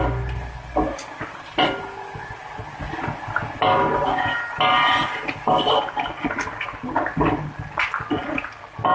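A wooden spatula stirring a thin coconut-milk curry in a metal wok: the liquid sloshes, and the spatula knocks against the wok several times at irregular intervals, each knock ringing briefly.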